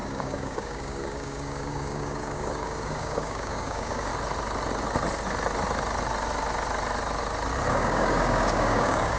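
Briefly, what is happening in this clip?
A Ford Everest SUV's engine idling steadily.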